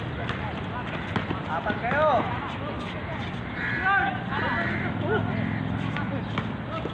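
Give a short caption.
Basketball bouncing on a hard court, heard as scattered sharp knocks, with players' voices calling out and shouting during play.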